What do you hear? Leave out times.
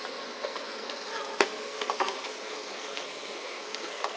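Steady rushing of water spray and sea along a pole-and-line tuna boat's hull, with frequent irregular sharp knocks and slaps as tuna are swung aboard and land on the deck.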